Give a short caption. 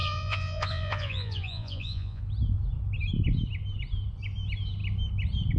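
Songbirds chirping over and over, with a steady low rumble underneath.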